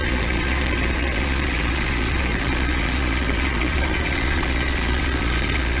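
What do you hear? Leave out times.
Compact tractor engine running steadily, heard from the operator's seat while the front-loader tractor works at a brush pile.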